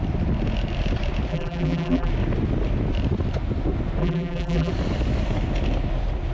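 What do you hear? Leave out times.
Loud, steady wind buffeting the microphone during a bicycle race.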